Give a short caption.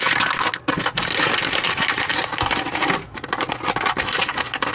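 Thin clear plastic packaging bag crinkling and rustling in irregular crackles as hands open it and pull out ribbon, felt stars and thread.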